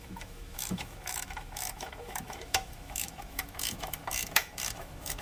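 A 1/4-inch drive ratchet clicking in quick, uneven runs as valve cover bolts are backed out.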